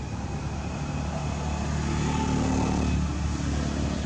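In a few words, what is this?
vehicle engine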